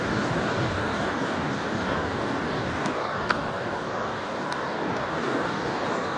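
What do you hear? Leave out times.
A fast, rocky jungle river rushing close by.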